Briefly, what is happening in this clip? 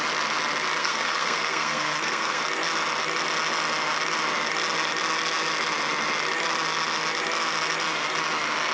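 Countertop blender motor running steadily at speed, blending a thick ice cream milkshake.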